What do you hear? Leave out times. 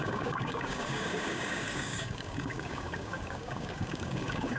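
Scuba diving sounds picked up underwater by a camera in its housing: a muffled, rumbling wash of water and exhaled regulator bubbles.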